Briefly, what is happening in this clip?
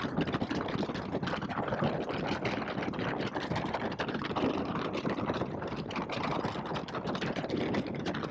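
2021 Indian Scout Bobber's V-twin engine running steadily on the move, picked up by a helmet-mounted headset microphone along with wind and road noise.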